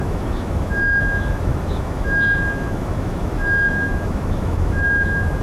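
Beeper collar on a bird dog sounding a short, high single-pitch beep about every second and a half, five times, the steady beeping that signals the dog is holding a point. Faint low wind noise runs underneath.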